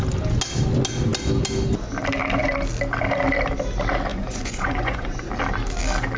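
Boiled mung beans draining in a metal mesh strainer over a steel sink, with sharp clinks of the pot and strainer. From about two seconds in, a spoon scrapes the beans out of the strainer into a plastic bowl.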